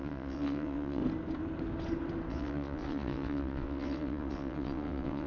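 Electric mobility scooter riding along a paved road on a low battery: a steady motor whine with a slight drift in pitch over road and wind rumble, and sharp ticking clicks about twice a second.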